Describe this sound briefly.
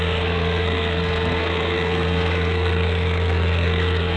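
Align T-Rex 550 RC helicopter's motor and rotor, heard close up from the camera mounted on it.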